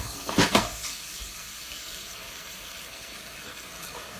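Food sizzling gently in a frying pan, a steady faint hiss, with three sharp knocks in the first second.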